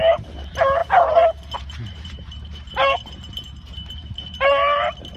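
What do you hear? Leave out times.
Beagles baying on a rabbit's scent trail.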